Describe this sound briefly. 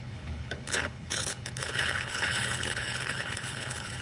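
Stick-welding arc of a Lincoln Excalibur 7018 1/8-inch electrode crackling and sizzling steadily while an overhead fillet weld is run on a steel stiffener plate.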